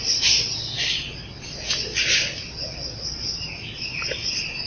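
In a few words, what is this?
chalk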